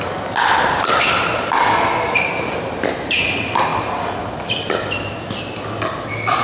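Pickleball paddles hitting a plastic pickleball in a rally: about a dozen sharp pops at irregular intervals, several with a short ringing tone after the hit.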